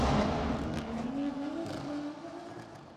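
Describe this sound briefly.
BMW M2's turbocharged straight-six accelerating hard through the gears, its pitch rising and dropping back at each upshift.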